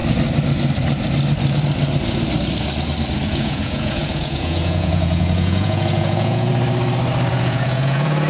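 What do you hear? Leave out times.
Vehicle engines running.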